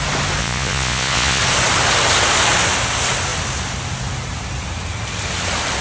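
Small surf breaking and washing up the sand, swelling to a peak about two seconds in and then easing off, over a steady low rumble.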